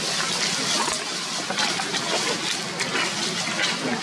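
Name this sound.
leaves rustling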